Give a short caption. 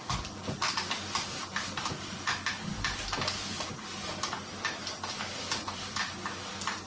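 Light, irregular clicks and rustling from a clothes iron being pressed and worked along the bent edge of a cardboard action-figure backcard with its plastic blister, as the card is handled.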